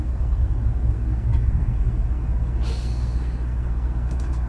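A steady low hum with a few faint, sharp clicks and one short breath, like a sniff or exhale, about three seconds in.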